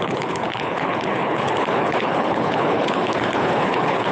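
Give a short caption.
Sea surf breaking and washing around, mixed with wind buffeting the microphone.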